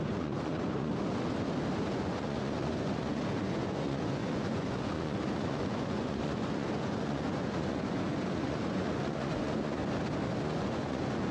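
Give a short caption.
Steady road and wind noise of a car driving at highway speed, an even rush with no changes.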